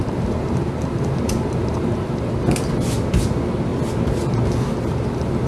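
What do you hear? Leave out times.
A pen-style eraser rubbing pencil marks off kraft cardstock, over a faint steady room hum. A few sharp light taps and clicks come through.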